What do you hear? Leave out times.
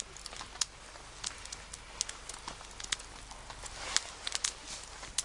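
Wood campfire burning on an iron grill stand, crackling with sharp pops and snaps scattered throughout.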